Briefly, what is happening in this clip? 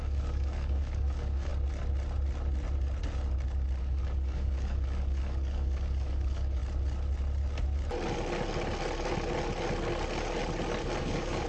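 Prototype battery-electric rail cart riding along old rails: a steady hum from its electric drive with a fast ticking rattle of the wheels on the track.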